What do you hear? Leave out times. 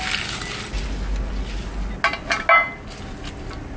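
Tongs tossing a salad of citrus segments and herbs in a glass bowl: several short bursts of wet rustling and scraping.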